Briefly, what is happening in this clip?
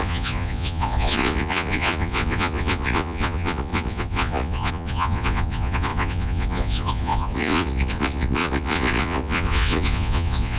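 Close-miked eating: a person biting and chewing a chocolate cupcake topped with marshmallow, with many sharp crackling clicks and wet mouth sounds over a low steady hum.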